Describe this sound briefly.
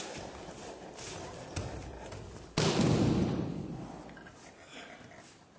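A body slamming down onto judo mats during a kneeling takedown.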